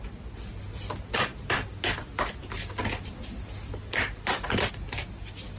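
Tarot cards being handled on a table: faint, short card clicks and slaps in two clusters, one starting a little over a second in and another about four seconds in.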